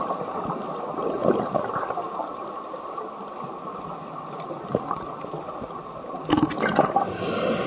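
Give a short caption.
Scuba diver breathing through a regulator underwater.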